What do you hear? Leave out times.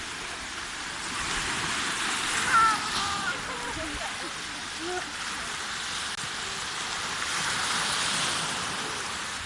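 Small Baltic Sea waves breaking and washing up a sandy shore.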